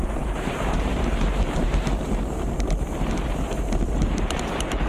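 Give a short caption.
Wind buffeting the microphone as a steady low rumble.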